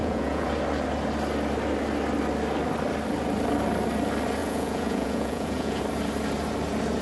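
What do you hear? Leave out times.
Medical helicopter taking off and climbing: loud, steady rotor and turbine noise.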